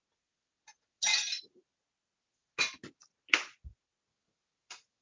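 A utensil scraping and clinking against a pan while flour is stirred into sautéed mushrooms and onions: scattered short scrapes and clinks, the loudest about three and a half seconds in, followed by a dull knock.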